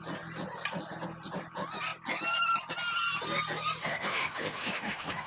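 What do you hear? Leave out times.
Pigs squealing in long, loud bouts, with high, wavering cries.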